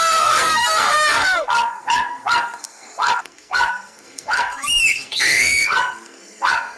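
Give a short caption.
A small dog screaming and yelping in loud, high-pitched cries: a run of short cries.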